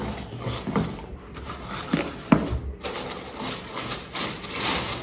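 Parcel packaging rustling and crinkling as it is opened and unpacked, with a few light handling knocks.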